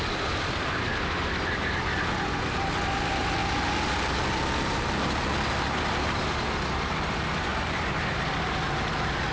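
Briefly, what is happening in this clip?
Go-kart engine running at racing speed, heard onboard under a steady rush of wind noise on the microphone.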